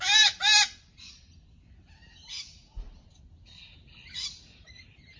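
Rainbow lorikeets squawking: two loud, short calls close together near the start, then softer scattered chirps.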